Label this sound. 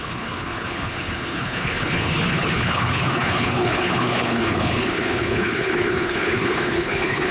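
train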